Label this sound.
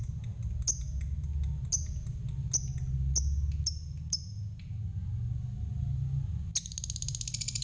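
lovebird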